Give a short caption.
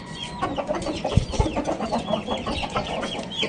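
Domestic chickens clucking, over a steady chatter of quick, high-pitched chirps.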